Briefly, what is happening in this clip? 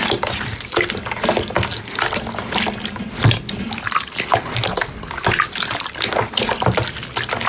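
Hands squeezing and kneading clear slime under water in a basin of tiny beads.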